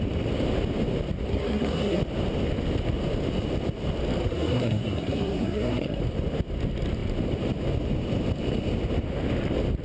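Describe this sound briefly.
Wind buffeting a helmet-mounted action camera on a fast downhill mountain-bike run, mixed with the bike's rattle and the tyres over rough, rocky dirt, with a few sharp knocks from bumps.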